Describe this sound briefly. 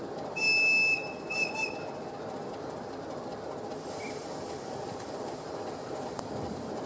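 Train running on rails with a steady rumble.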